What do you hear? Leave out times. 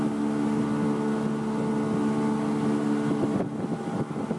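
A motorboat's engine runs steadily at speed, with wind noise on the microphone.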